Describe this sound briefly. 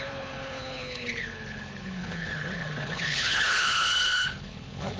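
Homemade quad with a Kawasaki Z1000 inline-four engine held at high revs in a tyre-smoking burnout.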